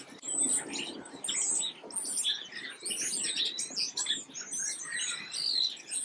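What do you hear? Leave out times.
Many small birds chirping, a dense continuous chatter of short high chirps and trills that overlap one another.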